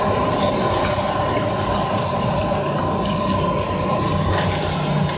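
Hot oil sizzling steadily in a wok as whole fish deep-fry, over a steady hum, with a few light clicks of metal tongs and a strainer.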